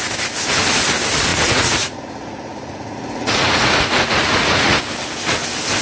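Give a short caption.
Compressed-air blow gun hissing in long blasts as it blows dirt off the blade of a cordless hedge trimmer.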